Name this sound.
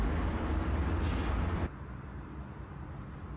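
traffic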